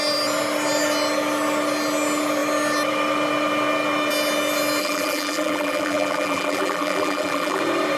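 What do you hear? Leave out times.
A combination jointer-planer runs steadily.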